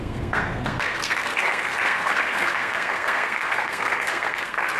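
Audience applauding, a dense patter of many hands clapping that starts about half a second in and keeps going.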